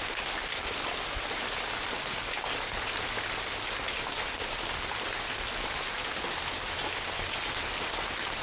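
Steady rain falling on shallow floodwater standing over a lawn, with many small drop hits on the water's surface.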